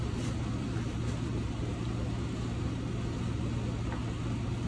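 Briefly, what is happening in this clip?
Electric hair clippers running with a steady low buzz.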